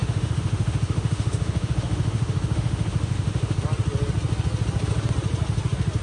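Motorcycle engine idling close by, a loud, low, fast and even throb that cuts off abruptly near the end, with a faint voice under it.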